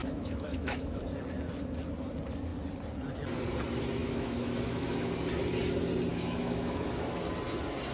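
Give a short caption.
A low, steady rumble by the river.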